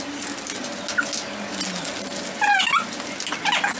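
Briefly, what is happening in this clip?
A knife cutting and fingers peeling the plastic film cover off a frozen dinner's plastic tray: small clicks and several short squeaks of stretched film.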